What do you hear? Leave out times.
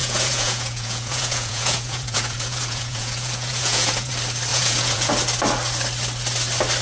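Aluminum foil and parchment paper crinkling and crumpling as they are folded by hand over a baking pan, in an irregular crackle with a few louder crunches. A steady low hum runs underneath.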